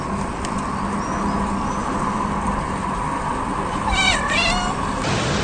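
A tabby house cat meows once, a single wavering meow a little over halfway through, over a steady background hum.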